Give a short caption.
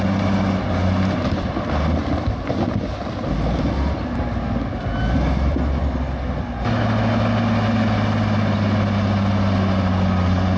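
Komatsu crawler bulldozer's diesel engine working under load as it pushes rock and soil. The engine note drops and rises several times as the load changes.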